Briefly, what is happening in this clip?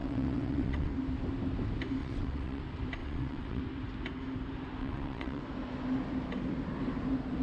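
Steady road-traffic noise from cars on the adjacent multi-lane road, mixed with the rumble of a bicycle rolling along a paved path.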